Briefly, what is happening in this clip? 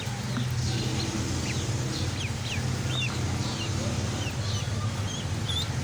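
Ducklings peeping, many short high chirps scattered throughout, over water splashing as they paddle. A steady low hum runs underneath.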